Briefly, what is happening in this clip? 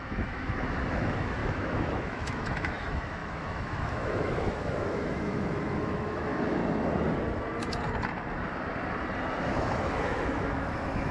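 Steady rush of wind and tyre noise from riding an electric mountain bike on a paved path, with a few sharp clicks and rattles from the bike.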